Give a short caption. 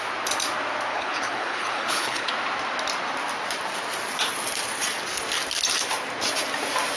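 Tape along the seam of a polystyrene foam box being cut and scraped with a small hand tool: scattered scratching clicks over a steady hiss.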